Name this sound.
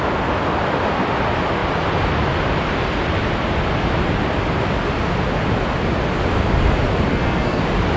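ocean surf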